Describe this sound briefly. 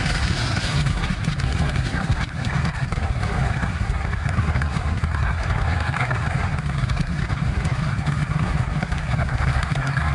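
Freefall wind at terminal velocity buffeting a helmet-mounted camera's microphone.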